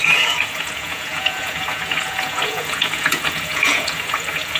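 Layered maida pastries (chonge) frying in hot oil in a pan: a steady sizzle with many small scattered pops and crackles.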